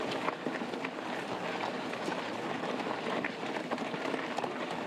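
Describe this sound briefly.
Mountain bike rolling over rough dirt trail: a steady rush of tyre and ride noise, with frequent small clicks and knocks from the bike rattling over the bumps.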